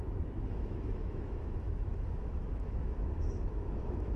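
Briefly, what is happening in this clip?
Steady low rumbling noise with a faint steady hum above it, and no distinct events.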